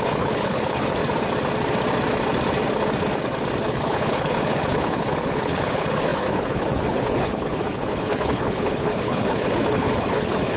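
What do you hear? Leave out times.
A miniature ride-on locomotive running steadily along its track.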